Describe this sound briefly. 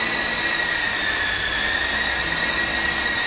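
Syma S009 remote-control helicopter's small electric motors and rotors running, a steady high-pitched whine that wavers slightly in pitch as it flies.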